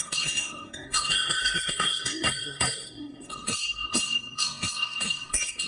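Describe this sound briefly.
Hanging brass temple bells rung by hand: several bells of different pitches struck in quick, irregular succession, each ringing on under the next strikes.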